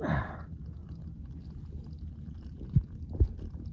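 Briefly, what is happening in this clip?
Digging in wet mud with a crowbar.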